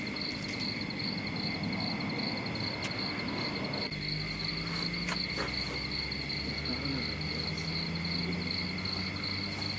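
Crickets chirping in a steady, rapid trill, with a low hum coming in about three and a half seconds in and dropping away near the end.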